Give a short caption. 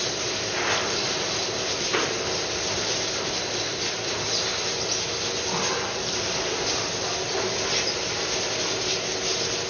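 Milking parlour equipment running: a steady hum and hiss from the milking machines.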